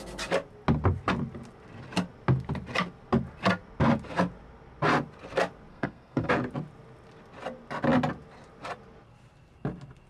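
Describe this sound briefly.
Hand work on a wood and epoxy repair. A stick clicks rapidly against a plastic mixing cup as epoxy is stirred. A steady low hum follows.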